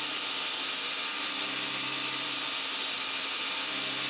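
Steady mechanical hiss and whir of machinery running, with a low hum that comes and goes twice in stretches of about a second.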